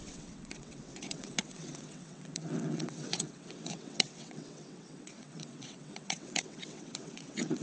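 Irregular sharp clicks and rustling from handling a snakehead in a landing net as metal pliers work the hook out of its mouth. The rustling swells twice, about two and a half seconds in and near the end.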